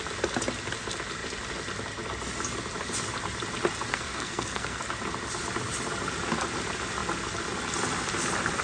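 Chicken drumsticks coated in potato starch deep-frying in corn oil at about 300 degrees: a steady bubbling sizzle with scattered pops and crackles as more pieces are lowered into the oil.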